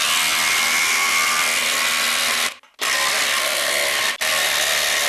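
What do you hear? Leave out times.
Flex impact driver hammering a half-inch, seven-inch lag bolt into a green-treated 6x6 on its fastest setting (4450 impacts a minute), a steady buzzing hammer.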